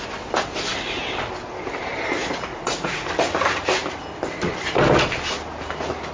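Sandalled footsteps scuffing and clicking on a tiled floor, with one sharp, loud thump about five seconds in.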